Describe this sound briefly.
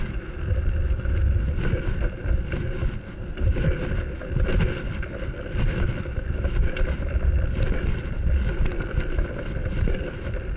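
Drift trike rolling fast downhill on asphalt: a steady rolling rumble from its hard plastic-sleeved wheels, with a faint steady whine, and frequent clicks and rattles as the frame goes over bumps.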